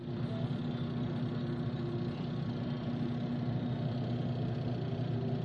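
Top-loading washing machine running a wash: a steady motor hum over water churning in the tub.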